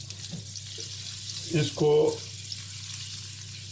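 Margarine melting and sizzling in a hot ridged grill pan: a steady, light crackling sizzle as the fat bubbles.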